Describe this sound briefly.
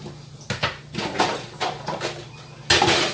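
Water running from the kitchen tap into the sink while lettuce is rinsed.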